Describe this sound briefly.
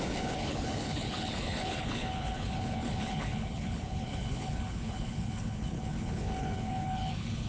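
Electric commuter train running past at a level crossing, a steady noise of wheels on rails.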